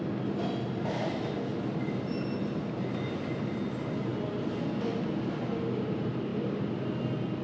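Steady mechanical hum of convenience-store refrigerated display cabinets, their fans and compressors running.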